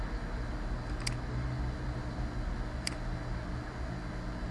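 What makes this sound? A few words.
computer mouse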